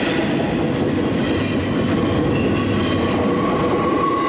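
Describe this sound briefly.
CSX double-stack intermodal freight cars rolling past: a steady loud rumble and rattle of steel wheels on rail.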